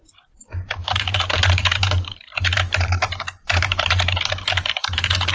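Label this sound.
keyboard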